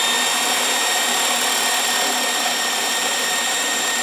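Electric drill running at full, steady speed with a high motor whine, driving a 32 mm spade bit into a wooden softwood beam as it chips out the wood.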